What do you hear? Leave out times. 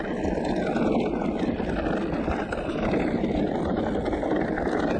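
Giant Reign E+ electric mountain bike rolling over a gravel and grass trail.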